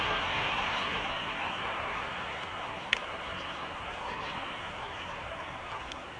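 Wind rushing steadily over the nest-cam microphone, easing a little as it goes on, with a sharp click about three seconds in and a few faint high chirps.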